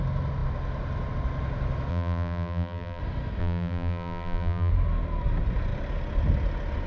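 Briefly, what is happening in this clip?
Diesel engine of a long-hood Peterbilt semi tractor hauling a curtain-side trailer, rumbling as it pulls through a turn and gets louder as it passes close.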